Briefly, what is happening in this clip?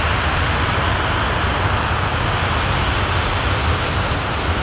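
RS-25 liquid-hydrogen/liquid-oxygen rocket engine firing at steady thrust on a test stand, well into a long-duration test burn: a continuous, even rushing noise with a deep low rumble under it, never rising, falling or breaking.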